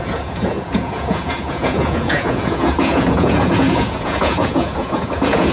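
Train running along the line: a steady rumble and rushing noise, with the wheels clicking over rail joints, the loudest clicks about two, three and five and a half seconds in.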